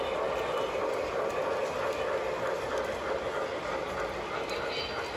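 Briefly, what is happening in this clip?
O-scale MTH Premier model of a PRR Q-2 4-4-6-4 steam locomotive running past with its train on the layout track, a steady rolling running noise.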